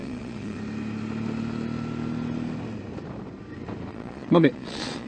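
Suzuki V-Strom 650's V-twin engine running at low speed while the motorcycle is ridden, its note rising a little and then easing off about two and a half seconds in, with a light rush of wind.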